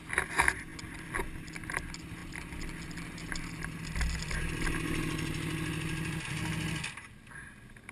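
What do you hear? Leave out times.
Motorcycle engine running and easing off as the bike slows.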